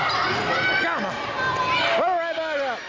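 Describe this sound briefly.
Basketball bouncing on a gym's hardwood floor during play, under steady talk and calls from spectators and players, echoing in a large hall.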